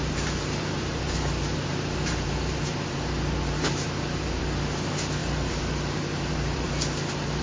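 Steady low electrical hum and hiss with a thin high whine, the low hum dipping briefly about once a second, and a few faint clicks.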